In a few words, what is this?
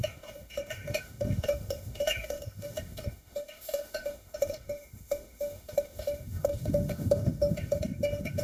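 cowbell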